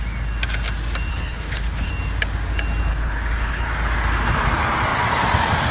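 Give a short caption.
Street traffic.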